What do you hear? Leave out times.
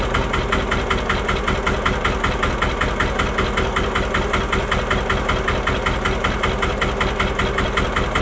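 The single-cylinder diesel engine of a 1954 Allgaier A111 tractor idling with a steady, even beat.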